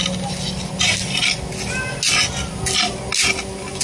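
Irregular short scrapes and rustles of soil and roots being worked loose by hand in a large clay plant pot.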